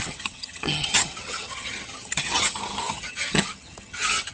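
Wet cement mortar being stirred by hand in a metal bucket: irregular scraping and sloshing, with a few brief voice-like noises.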